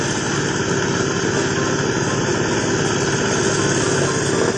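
Engine-driven corn sheller running steadily while corn cobs are fed into it: a loud, even mechanical din with a constant hum.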